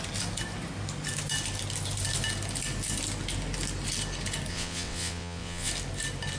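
Dried seaweed being pressed into a glass bowl of water: scattered small clicks and crackles as the stiff fronds and fingertips tap against the glass, over a low steady hum.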